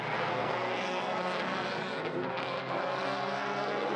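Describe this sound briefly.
Engines of small tuner-class hatchback race cars running hard at high revs around the oval, a loud steady drone whose pitch shifts a little as they lap.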